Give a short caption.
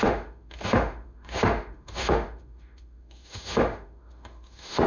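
Chef's knife cutting a red onion on a white plastic cutting board.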